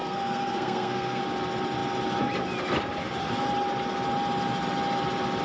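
Schwing Stetter S36X truck-mounted concrete boom pump's engine running steadily, with a steady high whine over it and a faint click about two and a half seconds in.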